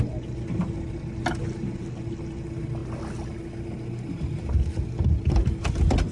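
Small boat's motor humming steadily, with a few sharp clicks, then a run of low thumps and knocks on the boat in the last two seconds or so.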